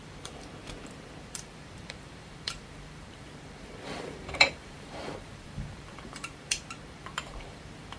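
Scattered small clicks from handling a brass Mul-T-Lock Junior lock cylinder and a pick-type tool, with a soft rustle. The sharpest click comes about halfway through.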